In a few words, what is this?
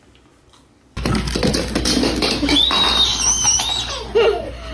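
baby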